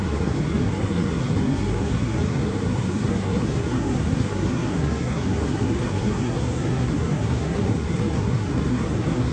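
Diesel engines of a standing passenger train running at idle: a steady, unchanging rumble with a faint hum.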